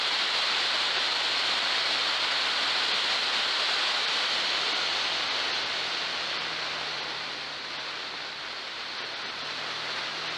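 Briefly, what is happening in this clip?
Steady rush of wind over an onboard microphone while the vehicle travels at road speed, with a faint engine note underneath that shifts in pitch several times as the speed changes.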